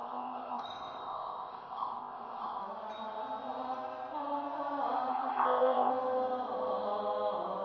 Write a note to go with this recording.
Ackerstraße, Berlin - Beginning of the mass in Buddhist temple Fo-guang-shan. [I used an MD recorder with binaural microphones Soundman OKM II AVPOP A3]